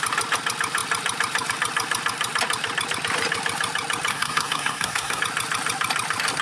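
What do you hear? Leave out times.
Single-cylinder diesel engine of a two-wheel walk-behind tractor running under load as it pulls cage wheels and a plow through a flooded paddy, with a rapid, even chugging.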